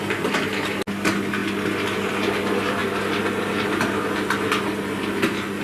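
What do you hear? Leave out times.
Model railway tank locomotive (Bachmann Class 56XX, OO gauge) running on the track: a low electric-motor hum with many small irregular clicks from the wheels on the rails.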